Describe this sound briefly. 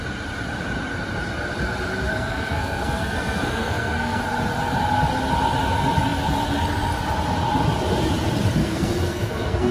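JR 209 series electric commuter train pulling away and accelerating, its inverter-driven traction motors whining in several tones that climb steadily in pitch as it gathers speed, over a growing rumble of wheels on rail.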